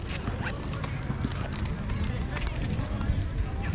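Footsteps on a paved path with voices of passers-by in the background, over a steady low rumble of wind on the microphone.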